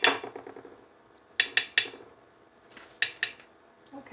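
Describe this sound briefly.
A utensil clinking against a ceramic dish as a marinade is stirred.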